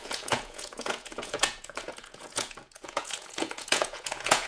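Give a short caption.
Clear plastic toy packaging crinkling and crackling in a quick, uneven run as an action figure is worked out of its tray.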